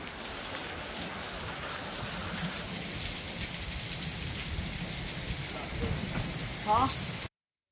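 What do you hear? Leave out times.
Heavy, steady rain pouring down, with strong storm-wind gusts buffeting the microphone in a low, rumbling roar.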